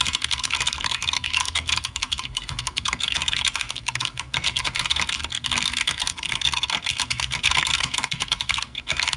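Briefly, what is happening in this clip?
Fast, continuous typing on a Pok3r 60% mechanical keyboard with Cherry MX Clear tactile switches, GMK keycaps, a steel plate and an acrylic case: a dense stream of keystroke clacks with a few brief gaps.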